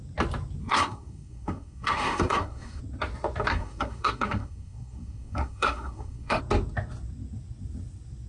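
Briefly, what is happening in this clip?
Hand screwdriver and screws being worked into an RV roof vent fan's plastic housing and trim: an irregular run of clicks, knocks and scrapes.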